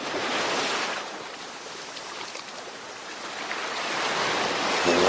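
Rushing sound of ocean waves that swells in the first second, eases, then builds again. Near the end a deep, steady horn-like note comes in.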